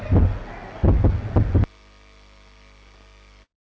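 A handful of low, irregular thuds in the first two seconds, after which the sound drops abruptly to a faint steady hum.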